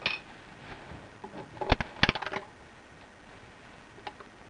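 A few light, sharp metallic clicks and ticks, the loudest pair about two seconds in, over a steady hiss.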